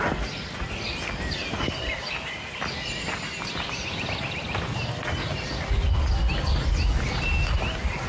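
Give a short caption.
Nightingale singing faintly in varied chirps and trills.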